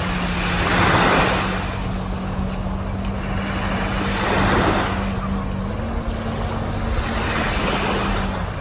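Distant personal watercraft (jet ski) engine running with a steady drone, its pitch stepping up slightly about five and a half seconds in and dipping briefly near the end. Three swells of rushing noise rise and fall over it.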